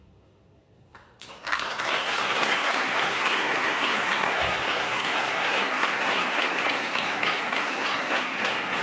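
Audience applauding, breaking out suddenly about a second in and carrying on steadily.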